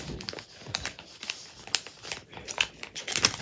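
Irregular crinkling and clicking of footy trading cards and their plastic packets being handled.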